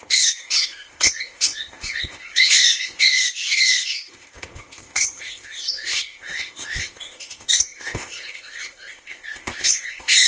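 Peach-faced lovebirds chattering: repeated short, sharp high chirps and squeaks, some in quick runs, with a few light knocks in between.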